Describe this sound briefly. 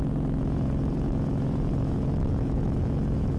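Kawasaki motorcycle's engine running steadily at highway cruising speed, heard from the rider's seat under a constant rush of wind and road noise.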